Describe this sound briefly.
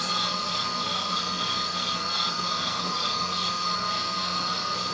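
Night insects, cricket-like, chirping in a fast, even pulse over a constant steady tone and low hum.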